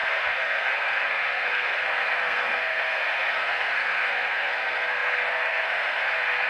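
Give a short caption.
Steady hiss throughout.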